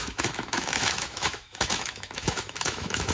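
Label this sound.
paper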